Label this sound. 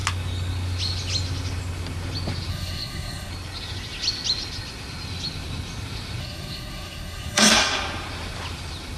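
air rifle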